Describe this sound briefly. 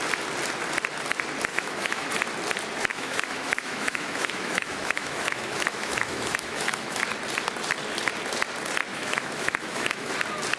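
Theatre audience applauding, dense and steady, with an even pulse of louder claps running through it.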